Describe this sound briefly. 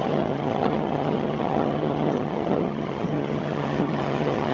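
Interior running noise of a JR Central 373 series electric multiple unit travelling at speed: a steady rumble of wheels on the rails and running gear, heard inside the passenger car.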